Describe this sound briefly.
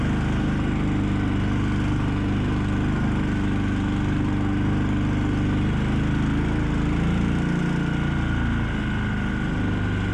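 Vehicle engine running steadily while driving, heard from inside the cab.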